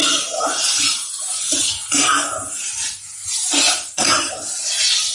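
Steel spatula scraping and stirring chopped vegetables frying in a non-stick kadhai, in a run of short, uneven strokes; the sharpest scrape comes about two-thirds of the way through.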